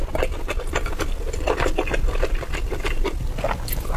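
Close-miked chewing and mouth sounds of eating soft rice mixed with egg sauce: a dense run of irregular wet clicks and smacks.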